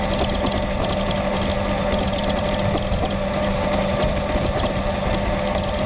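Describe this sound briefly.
Radio-controlled boat's motor heard from on board, running steadily over a constant rushing noise.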